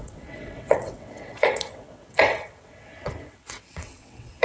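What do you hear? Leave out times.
Kitchen knife slicing hard-boiled eggs on a wooden cutting board.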